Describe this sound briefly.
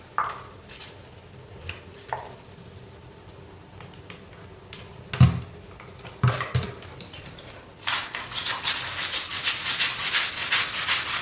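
A few scattered knocks and clicks.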